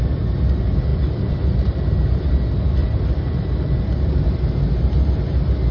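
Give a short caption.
Steady cabin noise inside an airliner descending on approach: an unbroken deep rush of jet engines and airflow heard from a window seat.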